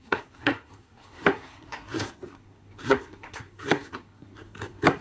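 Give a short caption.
Kitchen knife cutting ginger on a wooden chopping board: irregular knocks of the blade on the board.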